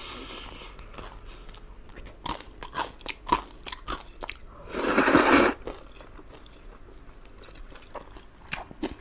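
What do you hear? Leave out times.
Close-miked eating: crunchy bites and chewing of a deep-fried chicken cutlet.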